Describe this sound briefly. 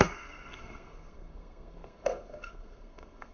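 Scattered clicks and light knocks of a computer keyboard and objects handled on an office desk.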